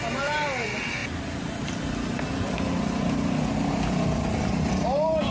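Steady low rumble of outdoor street noise that grows louder over the last few seconds.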